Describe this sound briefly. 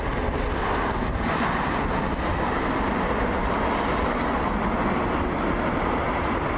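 Jet engines of a Boeing 737-800 airliner making a steady, loud rushing noise as it touches down and rolls out on the runway.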